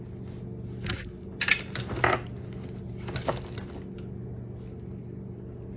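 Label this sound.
handling noise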